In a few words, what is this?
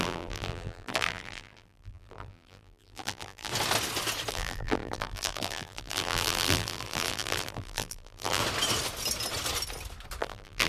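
scrap metal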